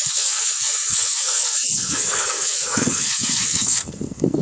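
Garden hose pistol nozzle on its jet setting blasting water into a blue crab's opened body to wash out the guts: a loud, steady spray hiss that cuts off suddenly about four seconds in.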